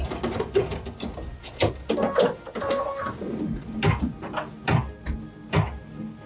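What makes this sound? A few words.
embroidery hoop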